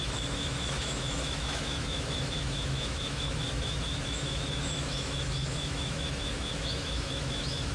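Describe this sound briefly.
An insect, cricket-like, chirping in a steady, even train of high pulses.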